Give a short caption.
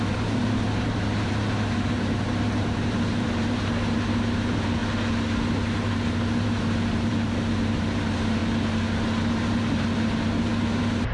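Mercury 250 Pro XS four-stroke outboard throttling up.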